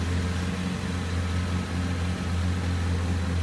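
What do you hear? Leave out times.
Honda CBR1000RR inline-four engine idling steadily during a throttle-body synchronisation.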